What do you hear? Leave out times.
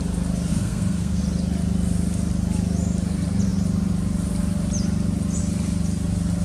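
An engine running steadily, a low even hum, with a few faint short high chirps over it.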